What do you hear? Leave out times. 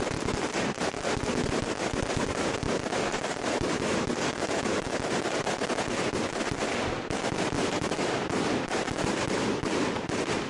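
Firecracker strings and fireworks going off in a dense, unbroken barrage of rapid bangs and crackles.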